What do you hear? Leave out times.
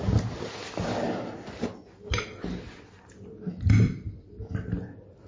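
Mukbang eating sounds.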